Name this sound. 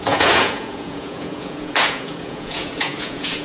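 microwave door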